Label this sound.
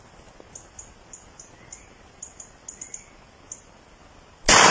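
shotgun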